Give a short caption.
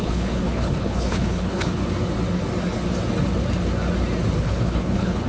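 Steady low hum of shop background noise.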